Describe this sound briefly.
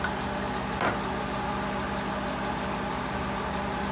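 A fan's steady hum throughout.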